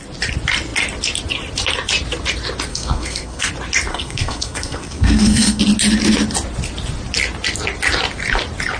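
Cat licking and chewing a wedge of watermelon: a run of short, wet, irregular smacks and clicks, with a short low hum from the cat about halfway through.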